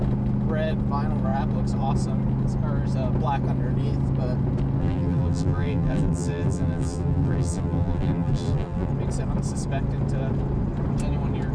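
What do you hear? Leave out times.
Audi urS4's turbocharged 2.2-litre five-cylinder engine, heard from inside the cabin.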